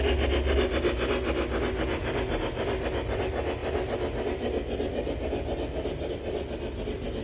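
G scale model steam locomotive and passenger coaches running along garden railroad track, with a steady rapid clicking and a low motor hum. The hum drops away after about a second and a half, and the whole sound fades slowly as the train passes.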